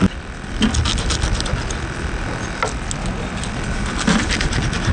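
Wind rumbling on the microphone, with scattered small clicks and taps of fishing tackle being handled, one sharper click about three seconds in.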